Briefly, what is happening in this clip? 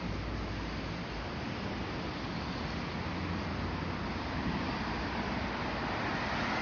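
Cars passing on a rain-wet city street, their tyres hissing on the wet road over a steady traffic background.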